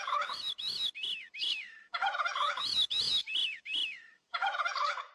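Bird calls in three bouts, each a quick run of harsh, down-slurred notes, with the second bout the longest and loudest.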